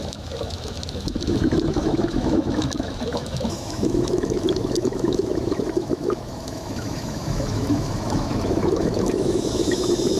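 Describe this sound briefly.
Scuba regulator breathing underwater.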